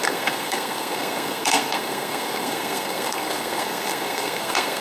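Scattered light clicks and taps of small parts being handled on an opened laptop's chassis. The loudest is a quick double click about one and a half seconds in, with one more near the end.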